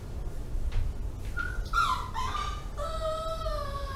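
A pet's long, drawn-out whine, starting about one and a half seconds in, holding for a couple of seconds and sagging in pitch at the end.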